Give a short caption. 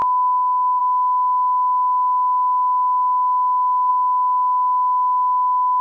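A television station's test tone of one steady high pitch, sounding with the test pattern while the analog channel is off programming.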